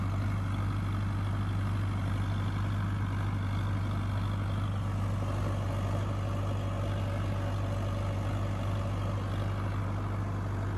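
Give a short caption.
Sonalika DI 750 DLX tractor's diesel engine running steadily while pulling a rotary tiller through the soil, with a steady low drone.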